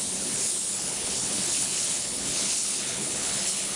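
Gravity-feed paint spray gun with a 1.6 setup, its air pressure turned down to 1 bar, spraying a steady hiss as a light-to-medium sealing coat of filler goes onto a car body repair. The hiss starts abruptly right at the beginning.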